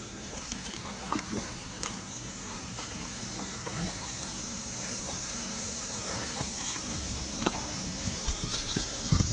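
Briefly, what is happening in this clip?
Kayak paddle strokes in calm river water: drips and small splashes from the paddle blades, with scattered light clicks and knocks.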